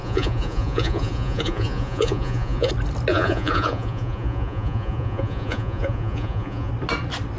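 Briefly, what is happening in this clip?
Fuel mix being poured from a spouted can into a Husqvarna 371 XP chainsaw's fuel tank: faint gurgling and dripping, many small ticks over a steady low hum.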